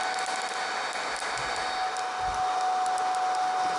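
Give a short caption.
KAKA-F001 coffee bean cooler's electric fan running steadily, with a steady whine over a rush of air drawn through the mesh roasting drum sitting in its bowl.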